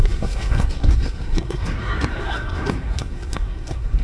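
Running footsteps on the ground, a quick run of irregular short thuds, with a distant drawn-out shout from about two to three seconds in.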